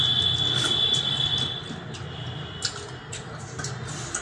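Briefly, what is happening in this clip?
Eating by hand: small wet clicks of chewing and of fingers picking through fish bones in gravy on a steel plate.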